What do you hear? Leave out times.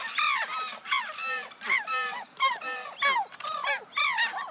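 A flock of subantarctic skuas calling.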